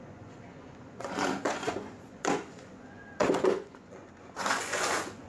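Rigid PVC conduit and a wooden board being handled on a concrete floor: a few irregular knocks and scrapes about a second in and in the middle, then a longer rough scraping sound near the end.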